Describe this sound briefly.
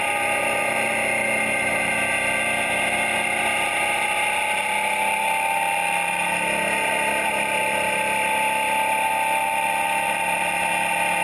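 Suzuki DL650 V-Strom's 645 cc V-twin engine running at road speed, heard close to the engine, with steady wind noise.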